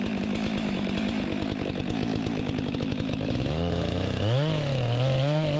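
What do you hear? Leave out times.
Stihl MS 462 two-stroke chainsaw running hard as it cuts through logs. Its engine pitch drops and climbs back several times as the throttle and the load in the cut change.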